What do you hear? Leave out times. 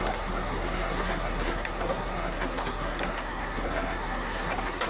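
Caterpillar D7F crawler dozer's diesel engine running steadily and loudly, with a deep rumble and scattered metallic knocks over it.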